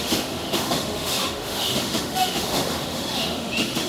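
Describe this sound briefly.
Freight train of bogie tank wagons rolling past close by, a steady rumble with the wheels clicking and clattering over the rail joints.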